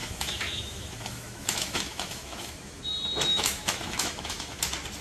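Plastic treat pouch crinkling in several short bursts as it is shaken to get a cat's attention.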